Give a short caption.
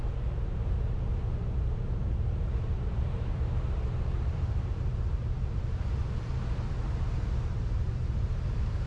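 Steady low drone of a car ferry's engines underway.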